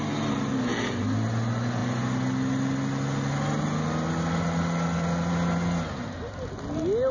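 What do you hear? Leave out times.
Four-wheel-drive engines revving under heavy load while a mud-stuck Jeep is pulled out on a tow strap. The revs rise and fall in surges.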